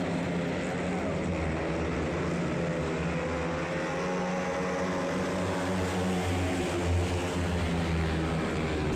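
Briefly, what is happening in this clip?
Speedway motorcycles racing in a pack: their 500 cc single-cylinder methanol engines run at full throttle. The engine note rises and falls as the bikes pass and work through the bends.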